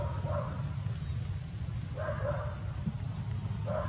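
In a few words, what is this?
animal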